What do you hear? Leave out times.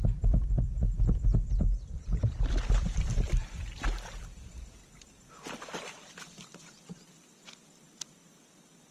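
A hooked fish splashing at the surface beside a kayak while it is scooped into a landing net, over low thumps and knocks of handling against the kayak.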